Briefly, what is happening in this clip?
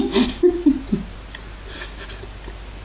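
A man laughing with his mouth closed around a mouthful of doughnut.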